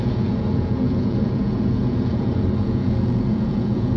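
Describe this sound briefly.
BNSF diesel locomotives hauling an intermodal freight train past, their engines running with a steady low drone that grows slightly louder as they come by.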